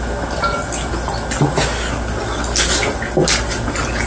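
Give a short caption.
Two people eating braised pork back ribs: chewing, slurping and sucking meat off the bones, with scattered light clicks of chopsticks and dishes, over a steady low hum.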